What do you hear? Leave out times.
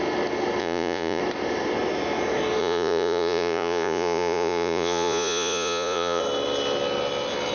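Table saw running with a steady whine, its blade cutting a dado groove into wooden rail stock in repeated passes, the cutting noise swelling and fading as each piece is fed through. The dado is being widened a little at a time to fit a plywood panel.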